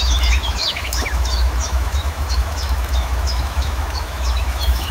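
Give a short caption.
Small songbirds chirping and singing in repeated bursts of short, quick notes, over a steady low rumble.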